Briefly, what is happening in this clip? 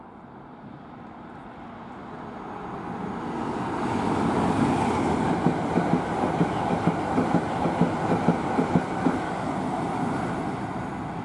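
High-speed passenger train passing at speed.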